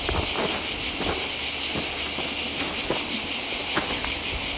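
Steady high-pitched chorus of insects, with a few soft footsteps on a dirt path.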